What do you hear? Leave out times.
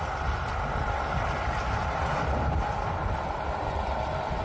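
Diesel semi truck pulling a lowboy trailer drives past, its engine and tyre noise swelling and fading.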